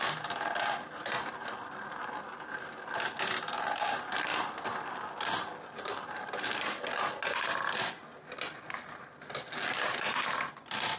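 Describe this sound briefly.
Glass marbles rolling and clattering through a plastic marble-run track.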